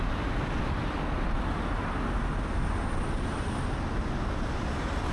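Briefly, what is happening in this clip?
Steady road noise from a car driving through city streets: tyre and wind noise with a low rumble.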